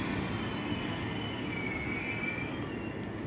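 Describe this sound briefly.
Steel wheels of an Italo high-speed train squealing on the rails as it moves slowly along the platform, over a low rumble.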